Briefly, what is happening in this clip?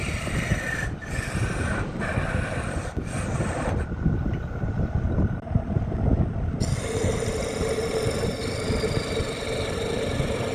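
A turning tool cutting into a spinning wooden workpiece on a lathe: a continuous rough, rasping scrape of wood being shaved off, over a steady hum of the running lathe, broken by several brief dropouts.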